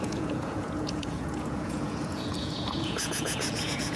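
Cats eating chunks of wet food from plastic tubs: soft chewing and lapping clicks. About three seconds in, a rapid high-pitched pulsing sound starts and lasts about a second, louder than the eating.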